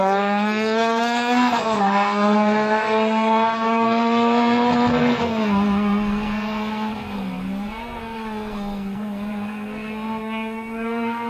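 Rally car engine at high revs, pitch climbing under acceleration, with an upshift about one and a half seconds in, then pulling on and fading as the car drives away.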